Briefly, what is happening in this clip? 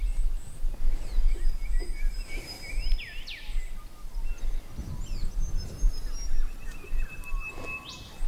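Wind rumbling on the microphone, with birds calling in the background.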